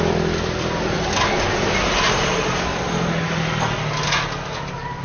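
A motorcycle carburettor being scrubbed with a paintbrush in a steel bowl of cleaning fluid, with a few sharp clicks of metal against the bowl, over a steady low engine hum.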